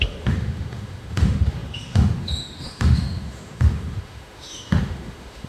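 Basketball bouncing on a hardwood gym floor as it is dribbled and moved up the court, an irregular run of thuds, with sneakers squeaking on the floor in short high chirps between them.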